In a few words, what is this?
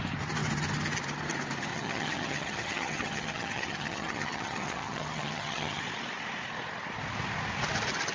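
knife whittling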